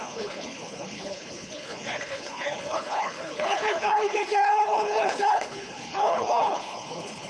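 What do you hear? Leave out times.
Men's voices shouting calls across a soccer field in several short spells, with quieter gaps between.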